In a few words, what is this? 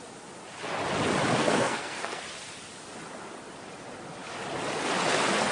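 ocean waves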